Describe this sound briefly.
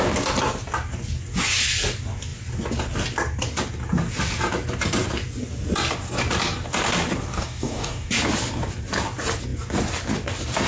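Seat cover being stretched and worked through the seat frame by hand: irregular rustling, scraping and small clicks.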